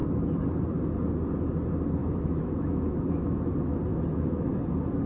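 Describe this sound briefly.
Cabin noise of an Airbus A320neo at cruise, heard from a window seat over the wing. It is a steady, low, even rush of airflow and its Pratt & Whitney PW1100G geared turbofan engines, with a faint constant hum on top.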